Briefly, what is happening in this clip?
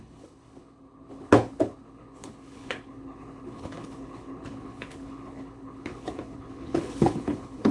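Small cardboard product boxes being lifted out of a cardboard shipping carton and set down on a wooden tabletop: scattered rustles and knocks.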